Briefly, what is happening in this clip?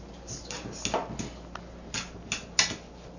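Hands kneading a thick mashed-potato dough in a metal pot, with irregular clinks and knocks of the pot as it is worked.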